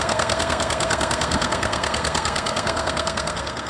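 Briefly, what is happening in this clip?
Two-cylinder John Deere tractor engine running under load while pulling a plow, with the uneven popping exhaust typical of these two-cylinder engines, and a steady whining tone underneath.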